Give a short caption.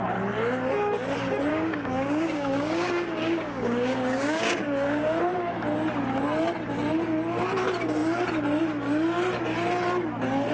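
Drift car engine revving up and down again and again as the throttle is worked through a slide, over squealing tyres.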